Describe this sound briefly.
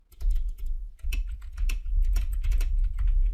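Computer keyboard typing.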